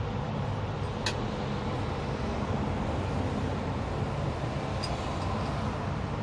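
Steady low rumble of running vehicle engines, with a single sharp click about one and a half seconds in and a few faint clicks later.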